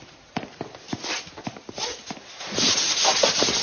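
Scattered light footsteps and knocks, then from about two and a half seconds in a steady scratchy rubbing at a chalk blackboard.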